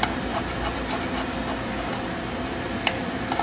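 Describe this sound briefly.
Scattered light clicks and scrapes of a utensil against a metal muffin tin as a baked egg muffin is pried out of its cup, over a steady low background hum.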